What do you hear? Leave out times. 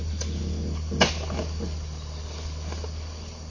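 Steady high-pitched insect chirring throughout, with a low steady hum underneath. Scattered sharp knocks and thuds, about seven.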